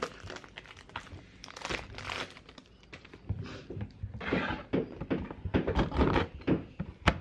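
Plastic wrapper of a Hershey's cookies and cream candy bar crinkling and tearing as it is unwrapped, in irregular rustles, with a sharp tap about six and a half seconds in.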